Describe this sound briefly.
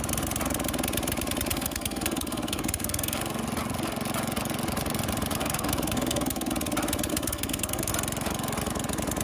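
Wheel Horse lawn tractor's engine running steadily under way, heard from the driver's seat.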